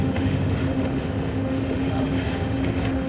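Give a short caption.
Inside a city bus on the move: a steady drivetrain hum over road rumble.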